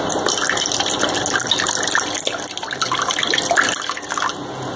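Red wine vinegar poured from a small bottle into olive oil in a glass bowl, an irregular trickling and splashing of liquid that starts about a third of a second in.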